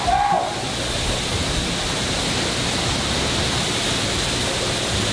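Automatic car wash spray nozzles hissing steadily, with water spray striking the clear plastic of an inflatable bubble ball, heard from inside the ball.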